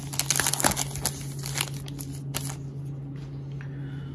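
Wrapper of a 2020 Topps Heritage baseball card pack crinkling as it is torn open and the cards are pulled out. The crinkling stops about two and a half seconds in, leaving a steady low hum.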